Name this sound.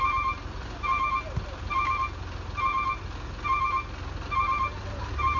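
reversing alarm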